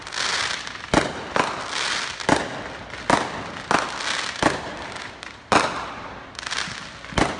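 Fireworks going off in quick succession: about ten sharp bangs, one every half second to second, each followed by a fading crackle as the stars burst.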